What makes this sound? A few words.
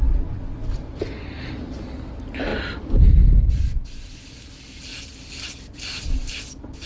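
airbrush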